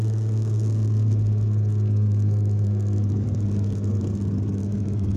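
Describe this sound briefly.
Turbocharged Volkswagen Voyage engine heard from inside the cabin while cruising, a steady low drone at even revs with road rumble under it.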